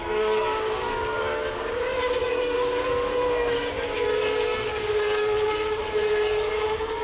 Silverstone, UK - british motorcycle grand prix 2016 ... moto two ...
moto two free practice two ... Maggotts ... Silverstone ... open lavalier mics on T bar strapped to sandwich box on collapsible chair ... windy grey afternoon ... rain stopped play ...